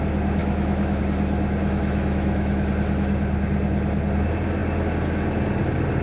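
A narrowboat's inboard diesel engine running steadily at cruising speed. Its note shifts about four and a half seconds in.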